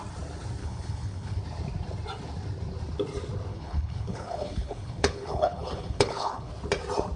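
A spoon stirring chicken curry as it bubbles in a karahi, scraping through the sauce, with a few sharp knocks of the spoon against the pan in the second half.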